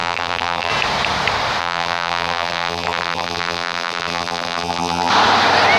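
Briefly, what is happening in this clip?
Open-air ambience of a soccer match: distant voices of players and spectators calling across the field.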